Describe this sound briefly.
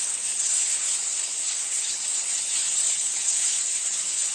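Rain falling steadily: an even, bright hiss with the faint ticks of single drops.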